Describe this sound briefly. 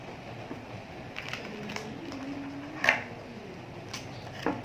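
Scattered short clicks and clinks of kitchen utensils and dishes being handled and set down, about ten separate knocks at uneven intervals.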